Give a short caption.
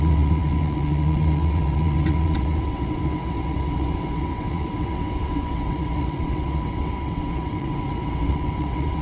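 A train standing at a platform, running with a steady low hum and hiss.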